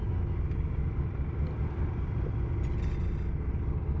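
Steady low rumble of a fishing boat's engine, with a few faint clicks in the middle.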